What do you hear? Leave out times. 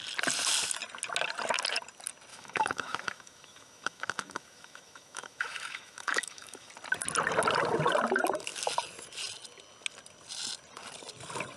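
Underwater recording during hull cleaning: a tool scrapes marine growth off a boat's hull, with irregular scraping and clicking.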